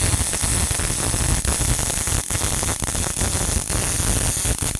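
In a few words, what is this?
MIG welder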